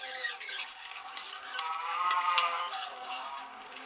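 Screwdriver working a screw loose on a motorcycle engine's centrifugal oil filter cover: a few light metallic clicks, then a squeak lasting about a second near the middle as the screw turns.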